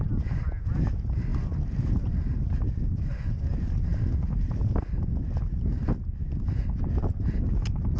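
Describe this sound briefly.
Wind buffeting a helmet-mounted camera's microphone at the gallop, over the quick beat of the horse's hooves on turf.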